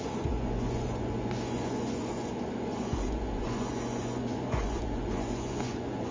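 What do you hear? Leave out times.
Airbrush spraying paint in a steady hiss that breaks off briefly several times as the trigger is let go, over the steady hum of a spray booth's extractor fan.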